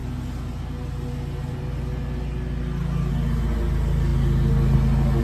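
Gravely stand-on mower's engine running steadily while its deck cuts long grass. It grows louder about two and a half seconds in.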